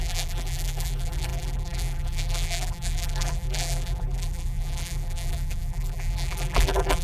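Paper craft pieces rustling and crinkling as they are handled and pushed into a wallet pocket, with one sharper knock about six and a half seconds in.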